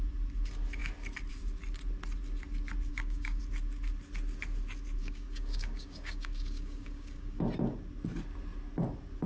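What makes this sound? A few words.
breather pipe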